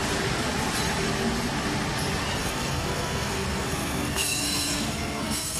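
Steel-wheeled passenger coaches rolling along the track with a steady rumble, and the wheels squealing high twice, briefly, in the second half.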